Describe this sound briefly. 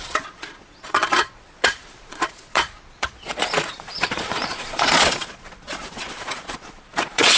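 Camping gear being unpacked by hand: irregular sharp clinks and clatters of metal kit mixed with the rustling of a fabric rucksack.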